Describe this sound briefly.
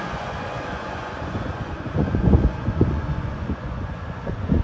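Split rear loader garbage truck driving past close by.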